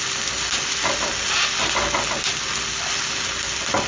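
Tomatoes, serrano peppers, onion and garlic sizzling as they char in a hot cast iron skillet while tongs turn them, with a few sharp clicks of the tongs against the pan. The loudest click comes about halfway through.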